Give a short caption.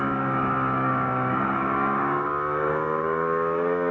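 Superbike racing motorcycle engine heard from an onboard camera.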